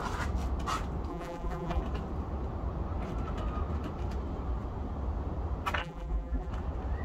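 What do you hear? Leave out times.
A few sharp metallic clicks and scrapes of a hand tool working loose staples from a wooden board.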